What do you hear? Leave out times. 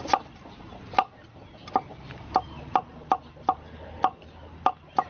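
Knife chopping on a cutting board.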